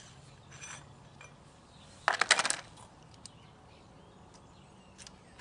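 Steel keeper plate and lock nuts inside a semi truck's rear wheel hub being handled by hand. A few light clinks, with a quick metallic rattle about halfway through.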